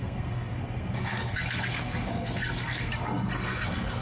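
Spoon rubbing over a tawa (flat griddle), spreading oil in a run of light scraping strokes that start about a second in, over a steady low hum.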